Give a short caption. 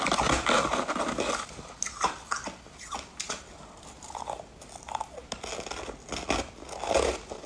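Someone biting and chewing frozen buckwheat-coated ice chunks: a constant run of sharp crunches and crackles.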